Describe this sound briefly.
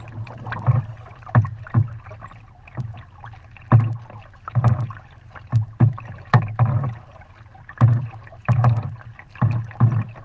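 Kayak paddle strokes.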